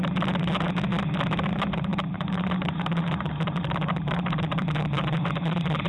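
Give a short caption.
Wind buffeting a bicycle-mounted camera's microphone as the bike sets off and gets up to speed.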